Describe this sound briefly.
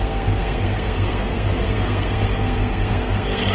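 Gelato batch freezer running with a steady mechanical hum as the churned gelato is pushed out of its front chute.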